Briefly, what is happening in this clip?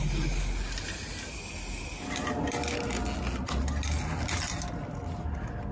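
Aerosol spray paint can hissing steadily as paint is sprayed onto the metal barrel of a barbecue grill.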